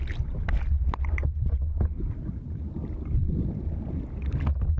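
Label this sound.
underwater water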